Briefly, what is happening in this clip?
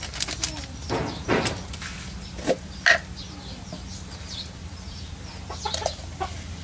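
Domestic chickens clucking, with scattered clicks and knocks.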